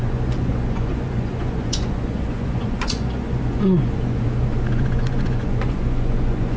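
Light clicks and taps of forks against plates and a plastic food container during a meal, over a steady low hum; a short sound gliding down in pitch about three and a half seconds in is the loudest moment.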